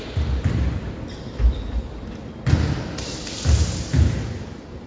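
A jokgu ball thumping about six times in a few seconds as it is kicked and bounces on a wooden gym court floor during a rally.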